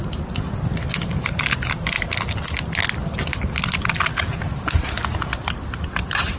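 A small MRE condiment packet crinkling and rustling as it is opened and handled: a scatter of quick dry clicks and crackles over a low steady rumble.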